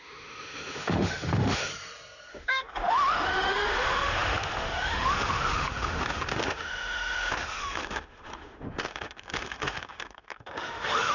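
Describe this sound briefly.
Traxxas 4x4 VXL RC trucks with brushless motors.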